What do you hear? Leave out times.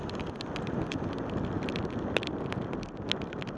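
Bicycle riding on a rain-soaked road: a steady hiss of tyres on wet pavement mixed with wind on the microphone, with frequent sharp ticks.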